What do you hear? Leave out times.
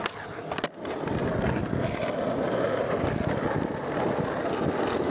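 Skateboard wheels rolling on concrete and asphalt, broken by many sharp clacks of the board's tail popping and the deck landing.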